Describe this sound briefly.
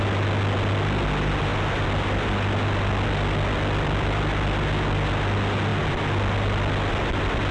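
Loud, steady hiss of static from the analog FPV video receiver's audio channel.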